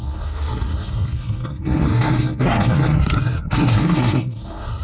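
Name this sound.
lion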